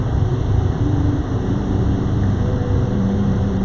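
Steady low machine hum of the studio's air-handling system, with a faint held tone joining about one and a half seconds in.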